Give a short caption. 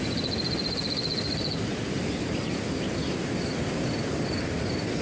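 Rural outdoor ambience fading in: a steady hiss with an insect's rapid, evenly pulsed high chirping throughout.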